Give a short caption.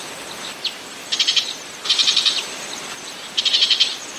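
Burmese shrike calling over and over.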